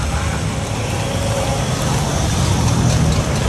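Street noise while walking: a steady low rumble of wind buffeting the microphone mixed with motorbike and car traffic, swelling a little in the second half.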